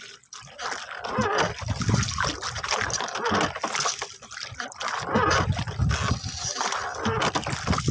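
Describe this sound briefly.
Sea water splashing and lapping against a small wooden boat, with gusts of wind buffeting the microphone.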